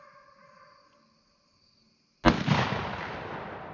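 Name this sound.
rifle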